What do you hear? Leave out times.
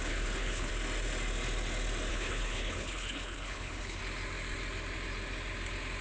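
Diesel engines of crawler excavators, a Volvo EC210B long-reach and a Hitachi ZX200, running steadily as they dig.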